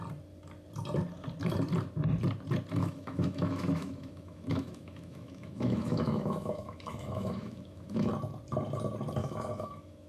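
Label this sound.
pouring liquid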